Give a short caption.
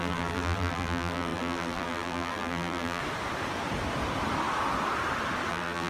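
Steady rushing of a rain-swollen, muddy river.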